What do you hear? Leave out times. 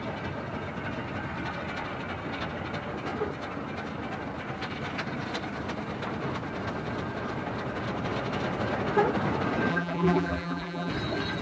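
Steam travelling crane running slowly along the rails towards the listener, its wheels rumbling and clicking over the track and growing louder as it nears.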